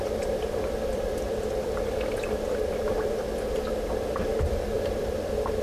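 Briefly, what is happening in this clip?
A person drinking water from a bottle in one long go, with quiet gulps and swallows as the bottle is tipped up.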